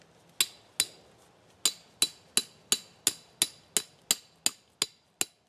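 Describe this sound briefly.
Hammer driving an 18-inch rebar stake into the ground.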